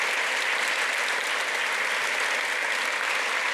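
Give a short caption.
Audience applauding steadily.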